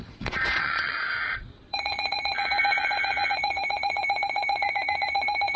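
Weather alert radios going off for a severe thunderstorm warning: a short burst of warbling data tones, a brief pause, then a loud alarm beeping rapidly and steadily.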